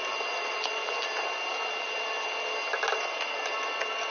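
A faint steady hum with a few light ticks, in a pause between welds on a steel car body panel.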